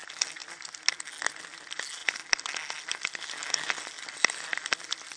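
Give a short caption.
Rustling and crackling of leaves, bark and clothing rubbing close to the microphone as a climber moves up a tree, with many small clicks and snaps.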